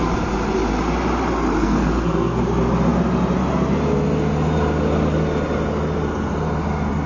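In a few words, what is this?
motor grader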